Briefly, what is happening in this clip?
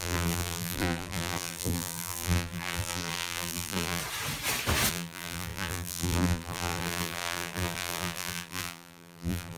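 Irregular rustling and scraping of a cardboard box, packing paper and the branches of an artificial pine Christmas tree being handled and unpacked.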